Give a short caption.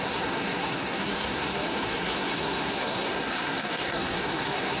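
A milling machine's end mill cutting a slot through a metal tube clamped in a vise.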